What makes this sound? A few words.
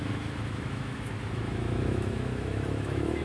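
car engine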